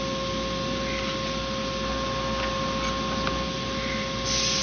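A short, loud hiss lasting about half a second near the end, over a steady electrical whine and a few faint small ticks.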